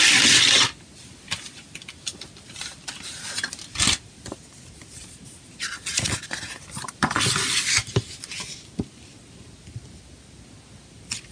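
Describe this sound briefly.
Plastic CD jewel case and its paper booklet being handled.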